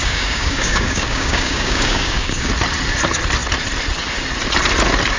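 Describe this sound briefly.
Mountain bike descending a dirt trail: steady rush of tyres on dirt and wind, with frequent knocks and rattles from the bike over bumps.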